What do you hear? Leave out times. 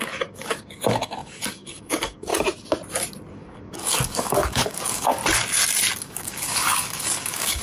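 Plastic packaging and bubble wrap being handled and unwrapped by hand, crinkling and rustling.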